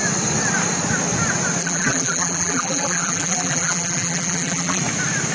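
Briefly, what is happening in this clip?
Cattle hooves clopping on highway asphalt as the herd crosses.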